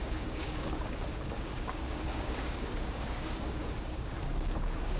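Moving boat heard from the waterline: a steady low rumble with water rushing and splashing along the hull, and wind on the microphone. The low rumble grows louder about four and a half seconds in.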